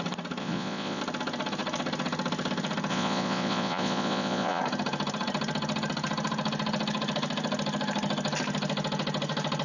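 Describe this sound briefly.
Wilesco D5 toy steam engine running fast on full steam: the oscillating cylinder chuffs and rattles in a dense, rapid beat.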